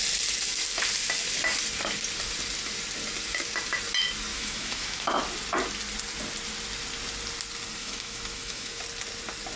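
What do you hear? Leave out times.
Sliced onions and green chillies sizzling in hot oil in a non-stick wok, with the clicks and scrapes of a spatula stirring them.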